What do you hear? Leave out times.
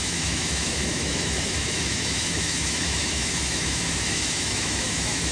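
GWR 1600 class pannier tank locomotive No. 1638 standing with steam blowing off, a loud, unbroken hiss.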